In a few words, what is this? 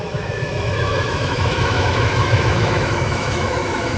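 electric train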